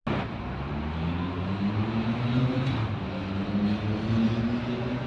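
Engine of a road vehicle in street traffic running and slowly gaining pitch as it accelerates, over a steady hum of traffic. It starts after a half-second gap of silence.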